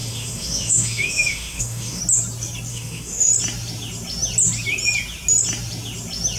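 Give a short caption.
Field ambience of insects and birds.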